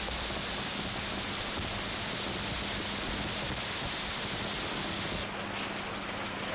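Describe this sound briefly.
Heavy rain falling steadily, a dense even hiss.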